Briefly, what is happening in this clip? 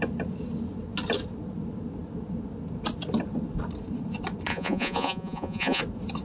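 Paper pull-tab lottery tickets being torn open by hand.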